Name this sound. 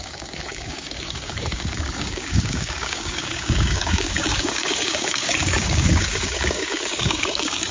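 fountain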